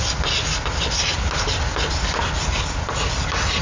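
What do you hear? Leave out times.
Chalk writing on a chalkboard: a faint, irregular run of short scratches and taps as the chalk strokes out words, over a low steady room hum.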